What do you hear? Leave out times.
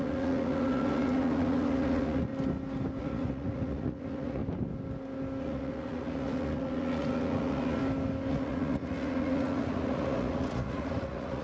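Steady droning hum of the ship's crane machinery hoisting a railcar off the deck, with a constant even pitch over a background rush.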